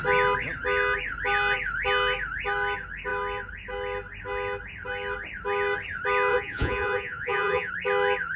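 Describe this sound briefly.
Viper 5706V car alarm siren going off, set off by a tool-compartment door pin switch on the truck's service body.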